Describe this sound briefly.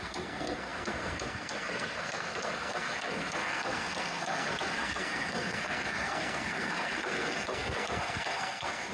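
Bullock-driven manual water pump running: its metal gear wheel turns with steady, regular clicking, over the rush of pumped water.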